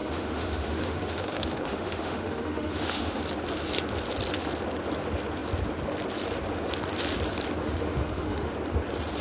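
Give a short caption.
Plastic packaging sleeves and paper sheets crinkling and rustling in the hands, in short irregular bursts, over a steady low hum.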